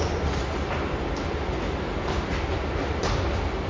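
A football being kicked and knocking on a concrete floor and a door, with a sharp knock right at the start and several lighter knocks after, over a steady low rumble.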